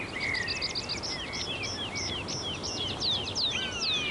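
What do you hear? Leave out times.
Several songbirds singing over a steady outdoor hiss.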